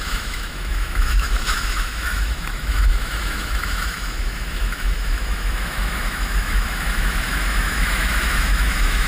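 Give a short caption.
Skis hissing and scraping over packed snow on a downhill run, with wind buffeting the microphone.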